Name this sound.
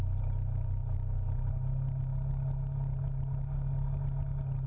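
UTV engine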